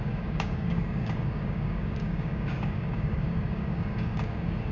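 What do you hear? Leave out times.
Steady low rumble and hum of machinery and ventilation on a ship's bridge, with a few faint clicks.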